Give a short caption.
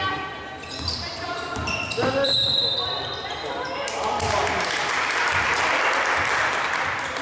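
Basketball game sounds in an echoing sports hall: a ball bouncing on the court, shoes squeaking and players' shouts.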